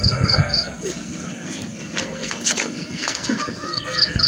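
A small bird repeating a short high note, about four times a second, near the start and again near the end. A few light clicks come in between, over quiet outdoor background.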